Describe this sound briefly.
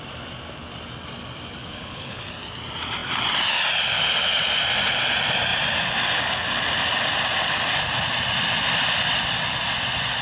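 Ground fountain firework on a spike: a faint fizz as the fuse burns.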